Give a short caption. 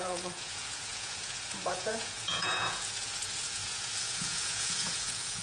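Sliced mushrooms and onions sizzling in lard and butter in a frying pan, stirred with a wooden spatula that taps and scrapes against the pan.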